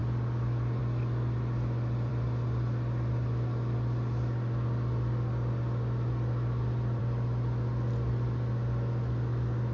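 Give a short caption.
Steady low electric-motor hum of a bathroom exhaust fan running.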